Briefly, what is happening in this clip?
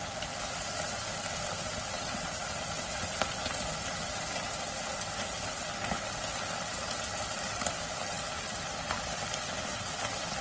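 Chicken soup simmering in a pot, with a steady bubbling and sizzling. Occasional short clicks and knocks come from the lid and utensils against the pot.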